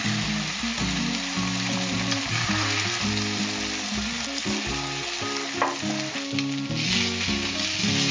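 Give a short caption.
Beaten egg frying in a pan with diced ham, tofu and vegetables, stirred with a wooden spatula.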